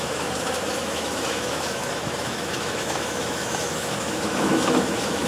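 High-reach demolition excavator working its crusher jaws into a concrete building: a steady machine noise with scattered clattering and crunching of breaking concrete and falling debris, louder about four and a half seconds in.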